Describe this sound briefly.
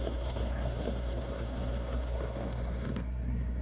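Stick-welding arc crackling steadily as a root bead is run on a pipe joint, over the steady drone of an engine running.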